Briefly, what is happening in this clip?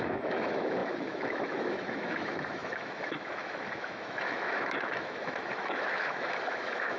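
Water rushing along and slapping against the hull of a wooden sailing kayak driven fast through choppy water by strong, gusty wind.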